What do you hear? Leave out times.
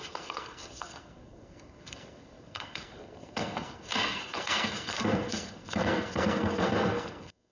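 Clicks, knocks and rubbing of plastic and metal parts as a DeWalt 20V cordless pole saw is handled and put together, coming in bursts.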